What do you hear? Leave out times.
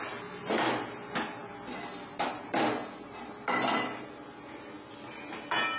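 A spoon knocking and scraping against a stainless steel pan while stirring a stiff flour-and-milk dough.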